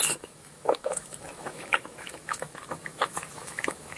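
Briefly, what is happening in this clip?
Close-up eating sounds of braised pork knuckle: many short irregular smacks and clicks of biting and chewing soft skin and meat.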